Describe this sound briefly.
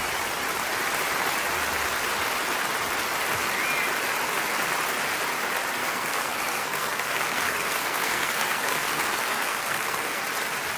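Steady rushing noise like surf or running water.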